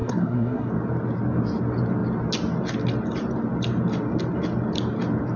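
A person chewing food with the mouth close to the microphone, with scattered small clicks and smacks, over a steady background hum.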